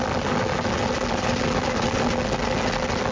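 Air Force rescue helicopter hovering, its engines and rotor heard from aboard as a steady, dense noise with a low, even hum.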